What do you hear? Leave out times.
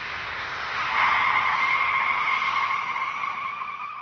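Airliner heard from inside the cabin, rolling out on the runway after landing: a steady rush of engine and air noise.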